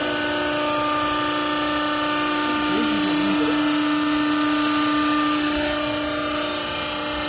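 Hydraulic power unit of a vertical used-clothing baler running with a steady hum, dipping slightly about five and a half seconds in.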